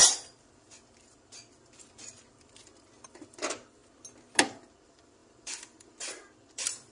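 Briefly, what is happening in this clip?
Scattered light metal clicks and clinks of hand tools against the gearbox.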